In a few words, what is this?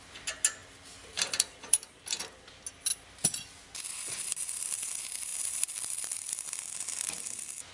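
arc welder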